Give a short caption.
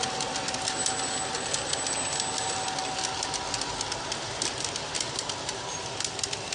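G scale model freight train rolling past on garden-railway track: the cars' wheels run with a steady hum and irregular clicks over the rail joints, slowly fading as the train moves away.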